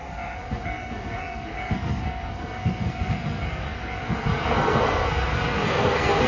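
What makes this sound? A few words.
electric train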